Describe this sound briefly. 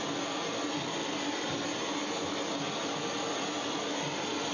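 Gas blowtorch burning with a steady, even rushing hiss as its flame singes plucked poultry.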